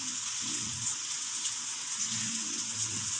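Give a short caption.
Diced bacon with garlic and onion frying in a pan, a steady sizzle as it is stirred with a silicone spatula and cooked until crispy.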